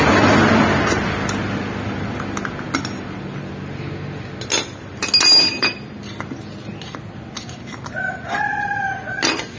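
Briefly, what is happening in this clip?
A rooster crowing several times over a low rumble.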